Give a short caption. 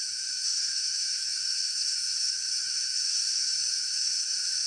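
Compressed air hissing steadily out of the tank of a homemade silent air compressor as the pressure is let down slowly toward 75 PSI, the point where the compressor cuts back in.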